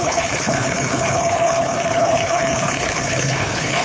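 Pneumatic chipping hammer running continuously, its chisel bit hammering rust off a steel plate: a loud, steady rattle with a steady whine running through it.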